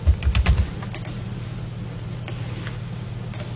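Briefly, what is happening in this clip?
Computer keyboard keystrokes and mouse clicks, scattered.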